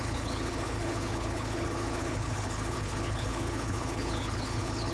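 Rover 220 GSi Turbo's turbocharged 2.0-litre engine idling steadily. Its idle manifold pressure reads 31 kPa, just under Testbook's 33 kPa lower limit.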